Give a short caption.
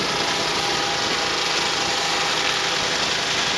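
Portable sawmill's 27 hp twin-cylinder Kohler petrol engine running steadily under load while the blade saws through a log of cypress macrocarpa.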